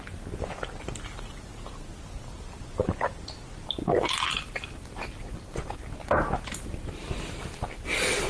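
Close-miked chewing of chicken, with soft mouth clicks throughout and a louder sip from a mug about four seconds in. A single sharp knock a little after six seconds, most likely the mug being set down on the table.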